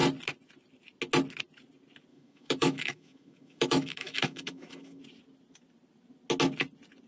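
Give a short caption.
A mallet striking a metal punch through vegetable-tanned leather.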